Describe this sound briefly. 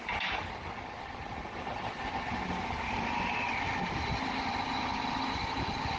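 Caterpillar backhoe loader's diesel engine running steadily while its bucket digs in a trench.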